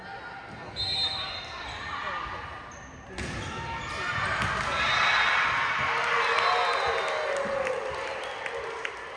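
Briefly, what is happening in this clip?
Volleyball being played in a large, echoing gymnasium: ball contacts and footfalls on the hardwood, short referee whistle blasts, and the crowd and players shouting and cheering in two loud surges as points are won.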